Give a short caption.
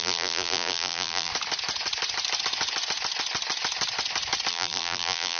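A KUSA KP9 9mm carbine with a STizon helical-magazine kit firing a long, fast, even string of shots, emptying the magazine.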